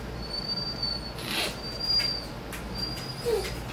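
A dog whining in three thin, high-pitched whines, each under a second long. It is a hungry dog waiting to be fed. A short rustling burst comes about one and a half seconds in.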